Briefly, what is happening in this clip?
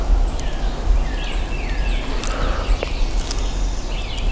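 Songbirds calling faintly in the woods over a steady low rumble.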